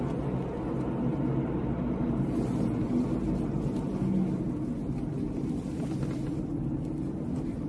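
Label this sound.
car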